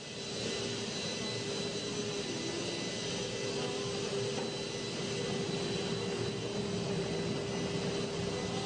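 Hot tub with its jets running: a steady motor hum over churning, bubbling water, starting abruptly just after the start.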